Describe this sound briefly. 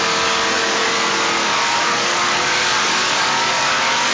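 A 489 cubic inch naturally aspirated oval-port big-block Chevrolet V8 with a solid-roller cam is running hard on an engine dyno through open long-tube headers, held at high rpm.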